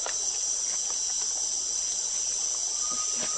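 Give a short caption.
A chorus of insects trilling, steady and high-pitched.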